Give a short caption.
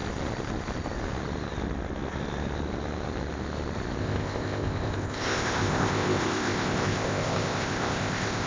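Airflow rushing over a key-fob camera riding on an RC slope-soaring glider in flight.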